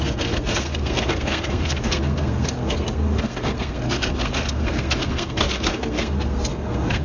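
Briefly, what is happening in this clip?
Diesel engine of a CAT 304 mini excavator running steadily while the machine moves and levels dirt, with a constant low hum and many short clicks and rattles over it.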